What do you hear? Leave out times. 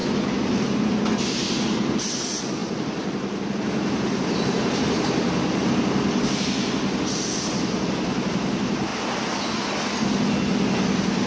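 Bottled-water production line machinery running: a steady mechanical hum and rattle of blow-moulding, filling and conveyor machines, broken several times by short hisses of released compressed air.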